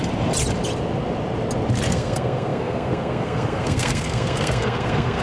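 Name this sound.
car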